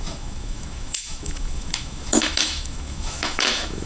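Sheet glass being nipped and snapped with hand pliers: about six sharp, separate cracks and clinks of glass, the loudest a little over a second in, some with a short ring after.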